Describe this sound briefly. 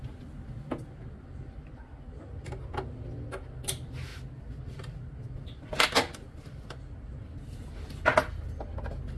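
XLR cable connectors being pushed into the rear input sockets of rack-mount power amplifiers, giving scattered small clicks and knocks.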